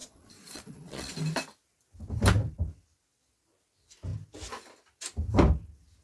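Dull thumps and knocks as things are handled and set down around a sofa, three heavier ones a second or two apart with lighter knocks between.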